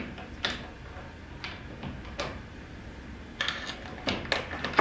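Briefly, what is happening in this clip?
Scattered light clicks and knocks of wood and clamp hardware being handled while a plywood extension fence and stop block are set up on a table-saw crosscut sled.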